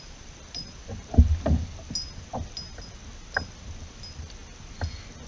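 Irregular soft knocks and thumps from handling on a plastic fishing kayak as a caught fish is held up and moved about, the loudest pair a little over a second in.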